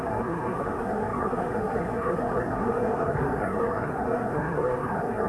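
Steady rushing of water filling the reservoir behind a small sand-and-brick model dam, with a steady hum underneath.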